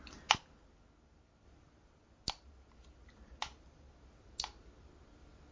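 Four sharp clicks at uneven gaps of one to two seconds from a Dazzer II ultrasonic dog deterrent being fired in short blasts, with a faint, thin, high-pitched tone after the first click; the deterrent's main output is pitched above human hearing.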